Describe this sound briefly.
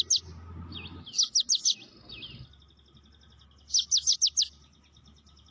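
Cinereous tit (gelatik batu) singing.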